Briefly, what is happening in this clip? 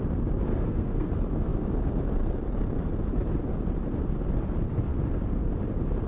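Steady wind rush on the microphone at highway speed, over the running parallel-twin engine of a Kawasaki Versys 650 motorcycle and its tyres on the road.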